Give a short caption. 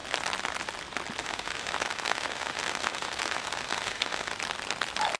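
Rain falling, with many small drop ticks close to the microphone over a steady hiss.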